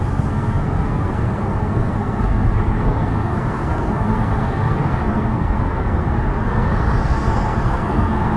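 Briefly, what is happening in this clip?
Steady road noise of a moving car.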